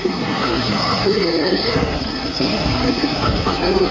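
Spaceship Earth's Omnimover ride vehicle running along its track: a steady low rumble with a thin, steady high-pitched whine above it.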